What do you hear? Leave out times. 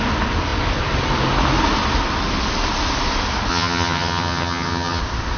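City street ambience: a steady hum of distant road traffic.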